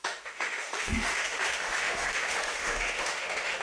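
Audience applauding: many hands clapping together. It starts a moment in, builds within about a second, holds steady, and begins to thin out near the end.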